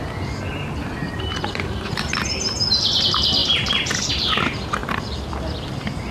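A songbird singing a quick trill of repeated high notes that steps down in pitch and ends in a short flourish, with a few sharp clicks just before it.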